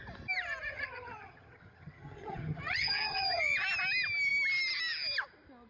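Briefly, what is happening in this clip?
Small children's high-pitched screams and shrieks during excited play.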